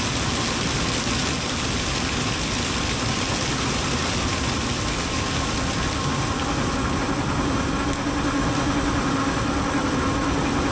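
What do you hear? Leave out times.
Combine harvester running steadily as its corn head takes in rows of standing dry corn: an unbroken, even mechanical din.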